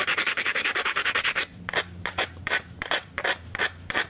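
Abrading stone rubbed back and forth along the edge of a chunk of cherty mudstone: a fast run of rasping strokes for about a second and a half, then slower, separate strokes. This grinds the edge of the stone to strengthen a striking platform before a flake is struck.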